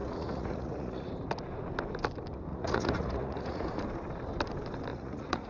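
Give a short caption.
Downhill mountain bike rolling fast over a dirt and gravel trail, heard close up from the bike: steady tyre noise with the bike rattling and clattering over bumps in many sharp knocks.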